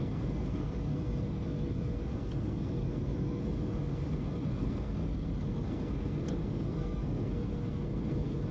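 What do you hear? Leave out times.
Cabin noise of a Boeing 737-800 on approach, heard from a window seat beside the wing: the steady rumble of airflow and the CFM56-7B turbofan engines, with a steady engine hum running through it.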